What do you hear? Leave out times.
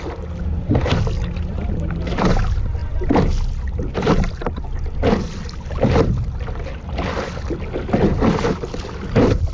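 Water splashing and slapping against a stand-up paddleboard as it is paddled through light chop.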